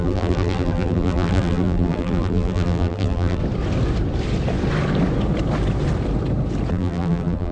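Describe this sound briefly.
Jet ski running slowly over open sea, its engine a steady low hum under wind buffeting the microphone and water splashing against the hull.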